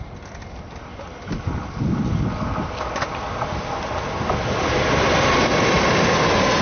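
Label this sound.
freight train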